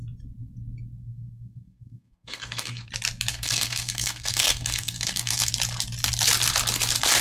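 Rapid clatter of typing on a computer keyboard, starting about two seconds in, over a low steady hum.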